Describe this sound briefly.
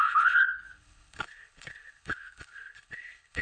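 A young girl whistling through pursed lips.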